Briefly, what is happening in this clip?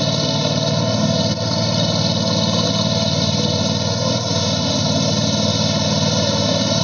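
Steady loud background noise of a large exhibition hall, a constant din with no distinct events.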